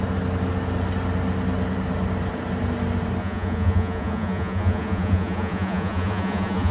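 Road traffic at an intersection: a steady low engine hum from an idling vehicle close by, with cars moving through under a constant traffic noise.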